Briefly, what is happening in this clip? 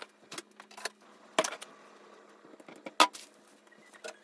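Kitchen handling sounds: a wooden pestle tapping and clinking against a glass mixing bowl while cooked taro is mashed, in irregular sharp knocks with softer scraping between them.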